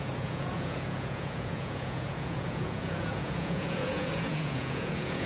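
Steady low rumble of road traffic and idling vehicles, with faint voices of people around; it cuts off abruptly near the end.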